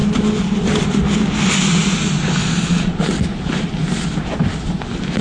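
Nylon sleeping bag rustling softly as it is stuffed and pressed down into its stuff sack. There is a longer rustle in the first half and a couple of light knocks near the end.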